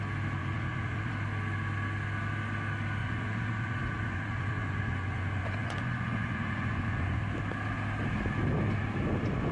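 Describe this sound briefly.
Massey Ferguson 6480 tractor running steadily under load, with a low even engine hum, as it pulls a McHale baler picking up and baling hay.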